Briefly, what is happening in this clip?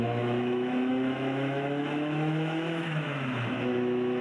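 Turbocharged Honda Civic EF hatchback engine on a chassis dyno.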